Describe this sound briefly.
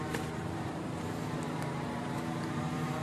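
A small engine running steadily at a constant pitch, its hum growing gradually louder.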